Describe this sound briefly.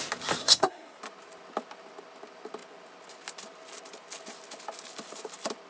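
Thin plastic cling wrap and a zip-top freezer bag crinkling and rustling as hands fold the film around raw pork slices and press the bag flat.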